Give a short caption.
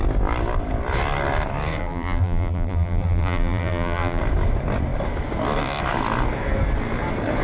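Big hillclimb motorcycle engine on nitro fuel, running hard up a steep climb, its revs rising and falling as it goes.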